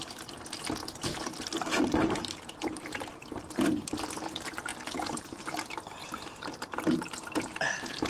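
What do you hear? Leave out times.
Water running out of a plastic water bottle holed by crossbow bolts, broken by about seven sharp thumps as a 50 lb pistol crossbow is shot and its bolts hit the bottle.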